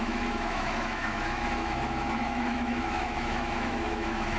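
Cat CS533E single-drum roller's diesel engine running steadily, a constant drone with a few steady tones, as the roller moves slowly over loose gravel.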